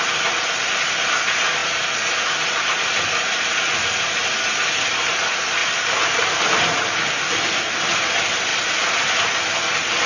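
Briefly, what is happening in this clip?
Plastic pipe granulator running while plastic pipe is fed into its hopper and chopped up by the rotor knives: a loud, steady grinding hiss.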